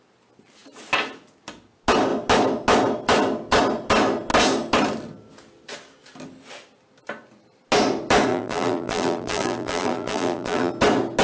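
A one-pound ball-peen hammer striking an Alligator Rivet belt-splicing tool, driving a steel splice strip down onto a rubber hay-baler belt. There are two fast runs of blows, about three a second, each ringing briefly, with a few lighter taps between them.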